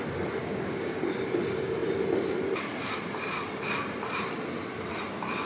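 Metal trimming blade scraping and shaving chips from the wall of a red-clay Raku tea bowl: a run of short, faint scrapes, about two a second.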